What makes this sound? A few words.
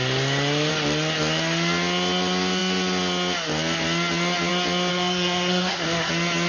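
brush cutter engine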